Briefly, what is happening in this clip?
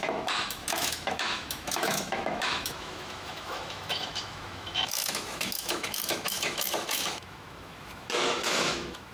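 Hand tools working on the bolts of a motorcycle's rear monoshock mount: spells of quick metallic clicking and clanking, with sharp taps of metal on metal.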